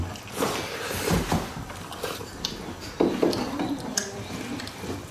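Eating rice by hand from metal plates: irregular scraping and small clinks of fingers working the rice against the plates, mixed with close chewing and mouth sounds.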